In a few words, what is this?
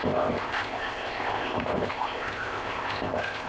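paddle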